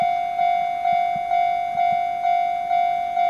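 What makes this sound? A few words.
crossing bell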